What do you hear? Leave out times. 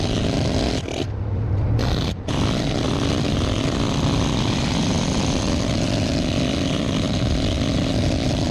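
Pneumatic needle scaler running against steel, chipping rust and old weld off a trailer frame, in long steady stretches with several short breaks where it stops and restarts.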